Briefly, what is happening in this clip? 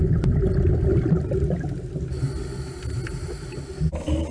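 Underwater sound as a scuba dive begins.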